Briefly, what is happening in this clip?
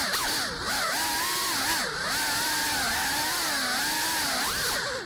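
FPV drone's small brushless motors and propellers whining, the pitch rising and falling constantly with the throttle.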